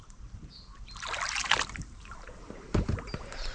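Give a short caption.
Oars of an inflatable rowing boat being pulled through the water, the blades splashing and swishing in a few separate strokes.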